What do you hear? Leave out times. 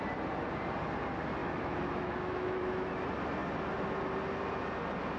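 British Rail Class 58 diesel-electric locomotive with its Ruston Paxman 12RK3ACT V12 engine running steadily and loudly.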